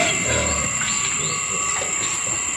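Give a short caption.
Steady high-pitched insect drone.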